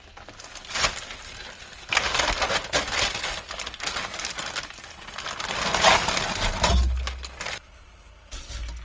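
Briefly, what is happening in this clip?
Kimchi and fish cake strips stir-frying in a pan.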